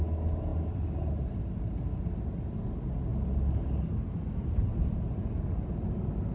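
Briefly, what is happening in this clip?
Car pulling away from a stop and driving through city traffic, heard from inside the cabin.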